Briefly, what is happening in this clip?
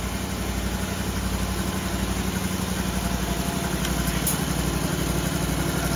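Portable band sawmill running: a steady engine drone with a low, even pulse as the band blade saws through a hemlock cant.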